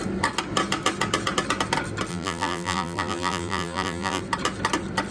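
Ratchet wrench clicking in quick, even runs, several clicks a second, as it turns out the last torque converter bolt.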